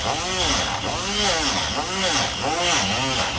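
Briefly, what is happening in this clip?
Small corded rotary tool grinding into a Bondo Glass (fiberglass-filled body filler) slat.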